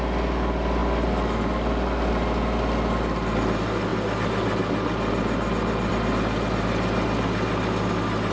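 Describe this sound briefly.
PTO-driven stump grinder on a compact tractor, its 24-inch cutting flywheel chewing into a cedar stump over the steady running of the tractor's engine.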